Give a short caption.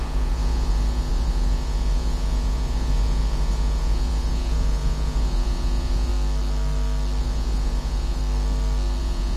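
Steady electrical mains hum.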